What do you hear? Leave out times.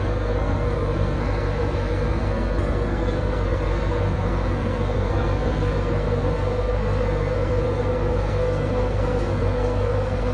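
LNER InterCity 225 electric train, hauled by a Class 91 locomotive, running slowly along the platform: a steady drone with a constant mid-pitched hum.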